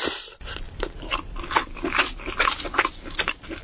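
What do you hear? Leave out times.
Close-miked chewing and biting of king crab meat.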